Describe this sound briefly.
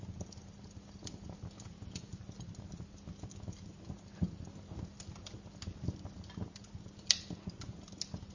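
Wood logs burning in an open fireplace, crackling with irregular small pops and snaps over a faint steady low hum.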